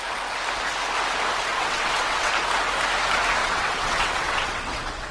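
A large audience applauding; the applause swells and then dies away toward the end.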